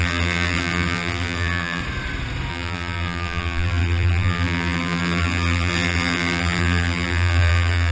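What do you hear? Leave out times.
ATV engine running while riding, its pitch rising and falling several times with the throttle.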